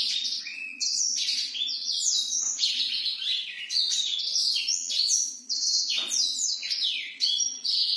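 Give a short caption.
A caged black-throated canary (blackthroat) sings a long, fast, unbroken run of high twittering notes.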